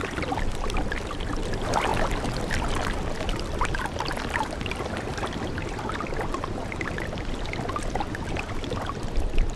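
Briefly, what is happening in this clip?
Running water, gurgling and lapping, with many small splashes and a few louder surges.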